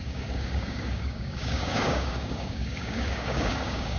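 Wind rumbling on the microphone over the hiss of small sea waves washing on the shore, with a louder wash about two seconds in.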